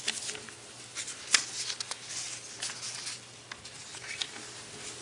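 Papers rustling and small desk clicks and knocks over a steady low hum, with one sharper click about one and a half seconds in, as counsel leafs through his papers looking for missing pages.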